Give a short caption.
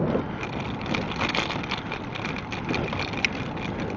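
Riding noise of a bicycle on an asphalt trail: wind rushing over the microphone and tyres rolling.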